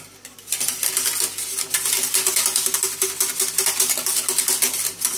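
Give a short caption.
Wire whisk beating a thin milk mixture in a small stainless-steel saucepan: fast, steady rattling and clicking of the wires against the pan.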